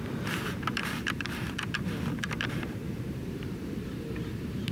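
Steady low outdoor rumble, with a run of sharp taps and clicks in the first three seconds.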